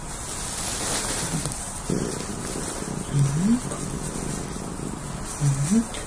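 Domestic cat purring softly in low, fast pulses while its bandaged paw is handled. A brief low hum rising in pitch comes about three and a half seconds in.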